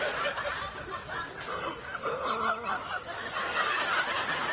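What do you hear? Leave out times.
People snickering and chuckling, a run of stifled giggling laughter that goes on and off.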